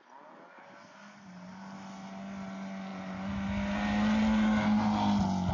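A Volvo sedan rally car on a gravel stage, its engine held at high revs and growing steadily louder as it approaches, with gravel and dust noise around it. Near the end the engine note drops sharply in pitch as the car passes close by.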